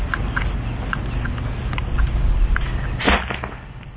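A homemade PVC pneumatic spud gun fires a potato at 60 psi: one sharp bang about three seconds in, with a brief ring after it. A few faint clicks come before it.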